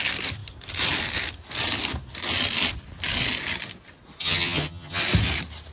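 Soft roll-up vinyl tonneau cover being rolled up by hand along a pickup bed's rails: repeated rustling, scraping strokes as the fabric gathers, with a low thump about five seconds in.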